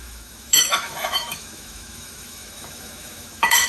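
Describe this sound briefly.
Metal fork clinking and scraping against a bowl while slices of bread are turned and coated in beaten egg.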